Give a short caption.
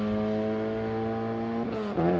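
Honda Civic sedan's four-cylinder engine accelerating down a drag strip.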